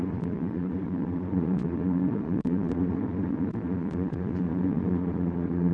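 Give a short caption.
Steady road and engine noise heard from inside a car's cabin while it cruises on a motorway: an even, low rumble with no sudden events.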